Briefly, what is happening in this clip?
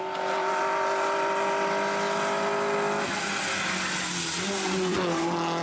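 Rally car engine held at high revs as the car drives past, over tyre hiss on wet tarmac.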